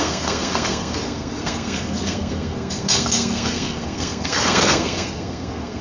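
Plastic wrapping and a foam packing sheet rustling and crinkling as they are pulled off a bicycle, with a few louder swishes, the biggest about four and a half seconds in.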